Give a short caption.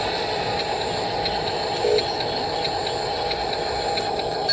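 Steady whine of the electric motors and hydraulic pump of radio-controlled Huina construction models, an excavator and a dump truck, working in mud.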